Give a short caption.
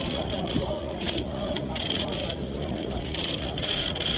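Chatter of a crowded room: many voices talking at once with no clear words, and a few short clicks.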